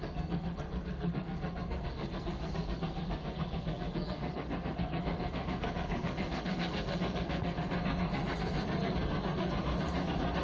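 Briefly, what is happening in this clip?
Steam train hauled by class 01 steam locomotives, its exhaust and running noise a dense, steady rushing that grows steadily louder.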